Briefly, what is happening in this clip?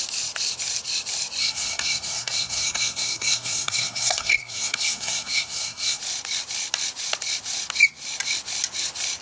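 Bow drill spinning a lodgepole pine spindle back and forth in a lodgepole pine hearth board: a steady rhythmic wooden grinding with each bow stroke.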